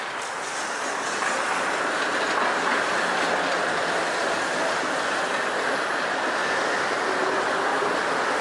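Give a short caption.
Tatra tram running along street track, growing louder as it approaches and passes close by: steady rolling noise of steel wheels on rail.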